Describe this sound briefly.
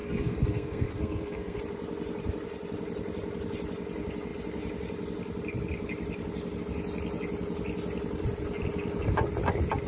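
An engine idling steadily.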